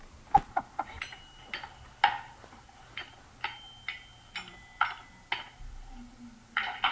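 Toy xylophone struck with a mallet: single notes about twice a second, each a sharp tap with a short ringing tone, then a quicker run of strikes near the end.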